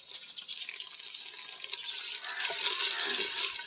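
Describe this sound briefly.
Sliced onions sizzling in hot ghee in a clay cooking pot while being stirred with a wooden spoon.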